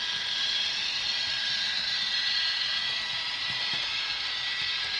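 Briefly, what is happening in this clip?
Model train of Kato Amtrak Superliner cars running on a layout's track, heard from a camera riding on the train: a steady rushing of the wheels on the rails with a thin whine.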